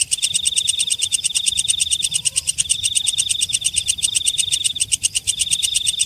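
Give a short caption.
Night chorus of calling insects.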